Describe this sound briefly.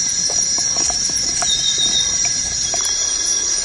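Machete chopping into a young coconut.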